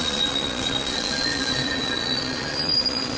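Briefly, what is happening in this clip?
Kawasaki R62 subway train arriving at a station.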